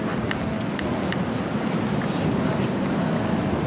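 Steady rushing noise of ocean surf and wind, with three short faint clicks in the first second and a half.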